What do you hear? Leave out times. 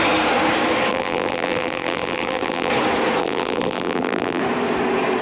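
Field of NASCAR Xfinity Series stock cars running in a pack around the track.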